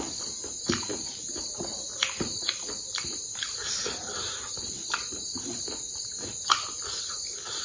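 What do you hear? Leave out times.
Close-up wet chewing and lip-smacking of someone eating pork and rice by hand.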